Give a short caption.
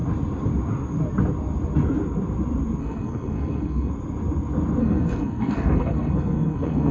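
S-Bahn train running along the track, heard from inside the carriage: a steady low rumble with a few sharp clicks scattered through it.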